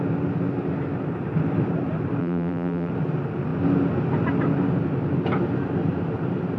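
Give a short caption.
JCB 3DX backhoe loader's diesel engine running steadily while its backhoe arm digs and lifts a bucket of soil.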